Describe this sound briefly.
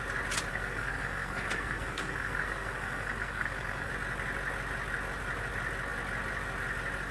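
Military truck engine idling steadily.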